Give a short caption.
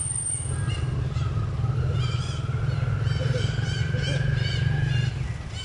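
Low rumble of a motor vehicle engine running in the background.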